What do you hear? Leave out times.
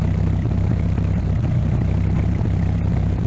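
Dodge Viper's V10 engine driving.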